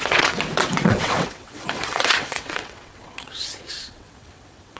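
A plastic dog-treat pouch crinkling and rustling as it is handled. The sound comes in quick bursts over the first couple of seconds, then thins out to faint rustles.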